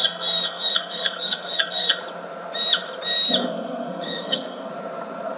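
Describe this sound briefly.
Mustached bat echolocation calls played back slowed down from tape.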